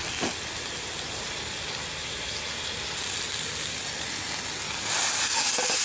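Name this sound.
frying steak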